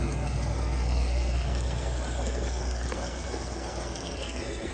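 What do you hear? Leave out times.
Water running out of a roadside culvert pipe, a steady even splashing flow, with a low rumble underneath.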